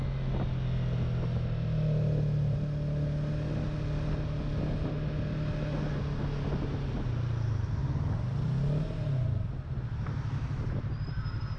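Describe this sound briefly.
Sport motorcycle engine running at low speed under light throttle, with steady wind rush on the microphone.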